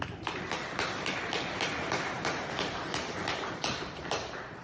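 A small audience applauding, with one person's claps standing out about three times a second over the rest. The clapping dies away near the end.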